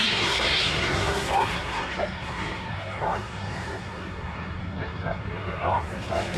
Derby, UK - british motorcycle grand prix 2007 ... 125 practice ...
british motorcycle grand prix 2007 ... 125 practice ... one point stereo mic to minidisk ...
East Midlands, England, United Kingdom, 23 June 2007, 09:00